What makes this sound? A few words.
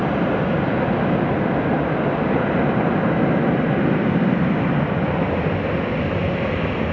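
jet engine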